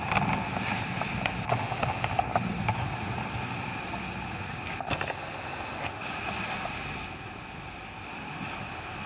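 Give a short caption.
Boat motor running steadily as the boat pitches through rough, choppy sea.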